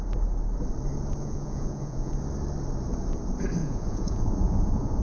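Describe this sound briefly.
Steady road and engine rumble heard from inside a moving car's cabin.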